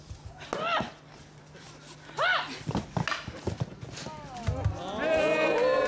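Short, high yells from fighters in a staged gladiator bout, each rising then falling in pitch, with a few sharp clacks of weapons striking. From about five seconds in, a crowd of spectators starts cheering and shouting.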